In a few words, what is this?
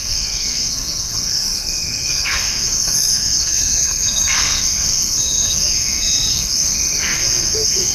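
insects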